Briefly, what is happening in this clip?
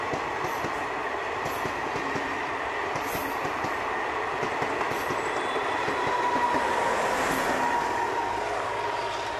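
Rohtak–Rewari dual-fuel CNG/diesel DEMU passenger train rolling past at close range.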